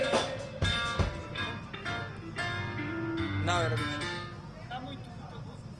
soundcheck in Trás-os-Montes
Portugal, 27 August 2010